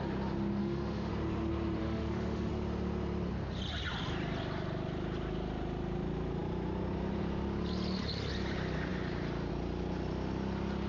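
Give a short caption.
A rental go-kart's motor running continuously at racing speed, heard from on board, its pitch rising and falling a little through the corners, with a few brief higher-pitched squeals along the way.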